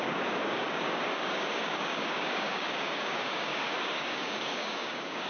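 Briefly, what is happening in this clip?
Ocean surf washing onto a beach, a steady wash that swells with each set of breaking waves.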